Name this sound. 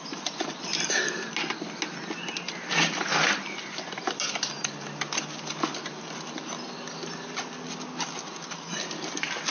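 handling parts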